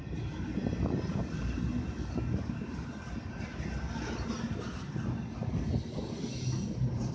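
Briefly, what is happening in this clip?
Double-stack container well cars of a long freight train rolling past: a steady rumble of steel wheels on rail with clatter over the rail joints and occasional knocks.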